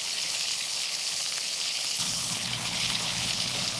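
Elk filet mignon steaks searing in butter and garlic in a cast-iron skillet, a steady sizzle. About two seconds in, a low steady hum joins underneath.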